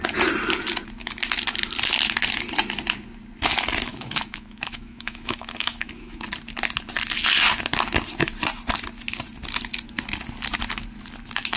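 Foil-lined trading card booster pack crinkling and being torn open by hand, in many small scattered crackles, with a louder burst about seven and a half seconds in.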